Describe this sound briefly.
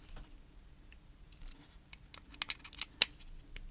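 Small stainless cap screws being driven with a hex-bit screwdriver into a 3D-printed plastic case: scattered scratchy clicks and rubbing of the bit and the handled case.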